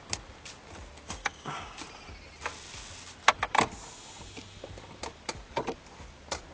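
Scattered knocks and clicks of fishing gear being handled in a small boat, the loudest cluster a little past halfway, over a low steady hum.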